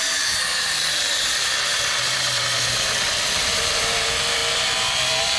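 Angle grinder with a cutting disc running steadily as it cuts into the VW Polo's gearbox casing. Its whine wavers slightly as the load changes.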